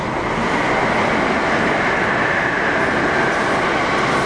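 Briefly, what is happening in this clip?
Train noise heard from aboard a Kintetsu 1000 series commuter train standing at a station.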